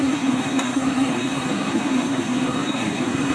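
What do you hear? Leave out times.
Steady drone of many cooling fans in running GPU crypto-mining rigs and their power supplies: a constant low hum with a few steady higher whines.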